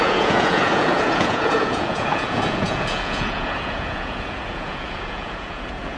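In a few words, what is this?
train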